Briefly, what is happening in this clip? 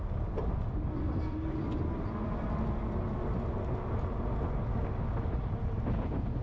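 Wind buffeting the microphone and rolling noise from an e-bike riding along a paved pathway, with a faint whine of several steady tones.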